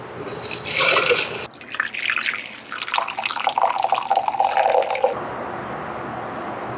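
Water pouring and splashing into a container in two goes, a short one and then a longer one that stops abruptly.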